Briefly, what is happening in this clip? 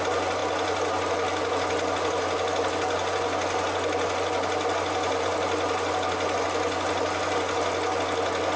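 Cine film projector running: a steady, unchanging mechanical whirr and clatter of the film transport mechanism.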